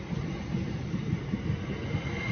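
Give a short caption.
Electric multiple-unit trains running through the station.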